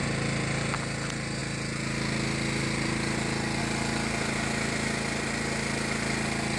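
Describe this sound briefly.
Kohler Command CV12.5 single-cylinder engine of a John Deere LA105 lawn tractor running at a steady speed.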